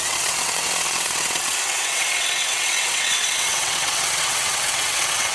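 Reciprocating saw running steadily as its blade cuts through an old steel plumbing pipe.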